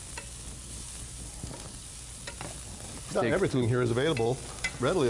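Diced bacon and onions sizzling faintly in a stainless steel skillet while a wooden spatula stirs them, with a few light scrapes against the pan. A voice starts talking about two-thirds of the way through.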